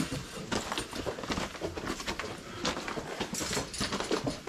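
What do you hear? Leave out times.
Footsteps over loose rock rubble and through shallow water in a mine tunnel: irregular crunching and splashing steps.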